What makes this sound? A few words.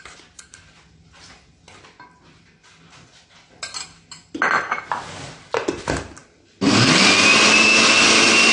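blender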